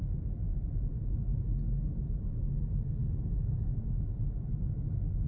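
Steady low rumble of road and tyre noise heard inside the cabin of a Hyundai Kona Electric cruising at about 80 km/h.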